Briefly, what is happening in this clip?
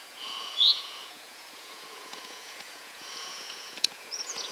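Small songbirds chirping and whistling.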